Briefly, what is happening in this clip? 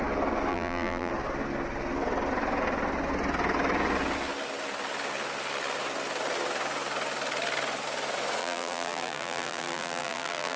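Helicopter hovering low.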